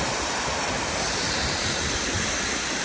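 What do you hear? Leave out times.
Steady rushing of water falling from a partly frozen waterfall.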